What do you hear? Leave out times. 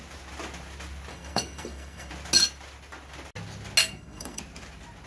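A metal ladle clinking and scraping against a stainless-steel pot and a ceramic bowl as coconut-milk stew is ladled out, with about four sharp clinks over a low steady hum.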